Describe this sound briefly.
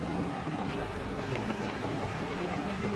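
Steady rush of a mountain creek flowing over rocks, with faint small splashes.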